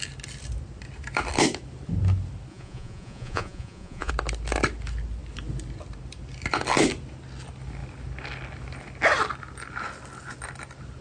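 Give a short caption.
Hands handling plastic slime containers and their contents: a run of crinkles, scrapes and clicks, with four louder rustling bursts spread through, as containers are opened and slime and small sprinkles are tipped into a glass dish.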